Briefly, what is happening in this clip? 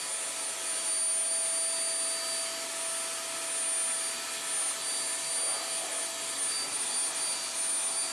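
Household vacuum cleaner running steadily: a rush of air with a constant high motor whine over it.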